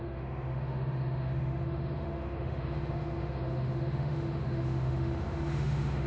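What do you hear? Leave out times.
Diesel-electric freight locomotives approaching on a main line, their engines running with a steady low drone that grows gradually louder as the train nears.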